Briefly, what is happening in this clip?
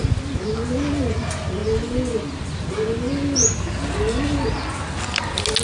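A dove cooing faintly over and over, one low coo after another at an even pace.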